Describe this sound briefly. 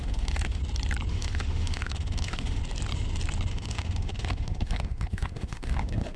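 ASMR 'helicopter' trigger: hands rubbing rapidly over the microphone, making a loud, continuous whirring with a heavy low rumble and a fast, even pulse, much like a rotor.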